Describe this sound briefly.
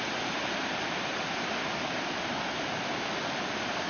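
Steady, unbroken rush of surf and moving water, with no single wave crashes standing out. It briefly drops out a few times where the recording is cut.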